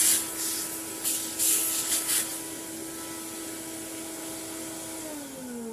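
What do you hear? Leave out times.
Orange tub vacuum cleaner running with a steady motor whine.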